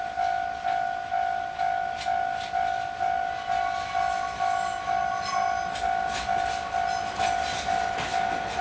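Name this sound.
crossing bell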